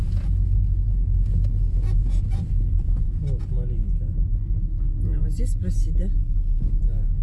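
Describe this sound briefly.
A car driving slowly along a rural road, heard from inside the cabin as a steady low rumble of engine and tyre noise.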